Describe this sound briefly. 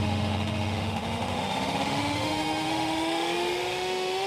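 Modified four-wheel-drive pulling truck's engine at full throttle, dragging a weight-transfer sled down a dirt track.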